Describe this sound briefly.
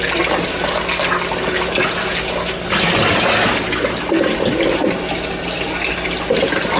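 Kitchen faucet running into a stainless steel mixing bowl in a steel sink as cucumbers are rinsed and rubbed by hand.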